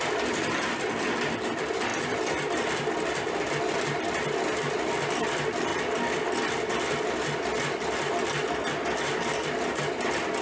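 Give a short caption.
Hand-cranked Dadant radial honey extractor spinning steadily, its gear drive and reel making a continuous mechanical running sound as the frames are spun to sling the honey out.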